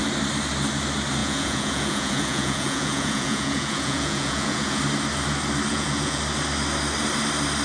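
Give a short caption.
The four turboprop engines of a C-130 Hercules running on the ground, a loud steady propeller drone with a high turbine whine.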